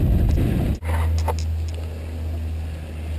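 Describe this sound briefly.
Mountain bike ridden along a wet dirt trail, heard from a camera mounted on the bike or rider: low rumble of wind and tyres on the microphone, in several cut-together stretches.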